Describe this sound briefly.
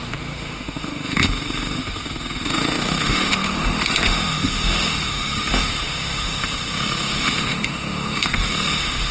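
Yamaha dirt bike engine heard from the rider's seat, running at low throttle over rough ground.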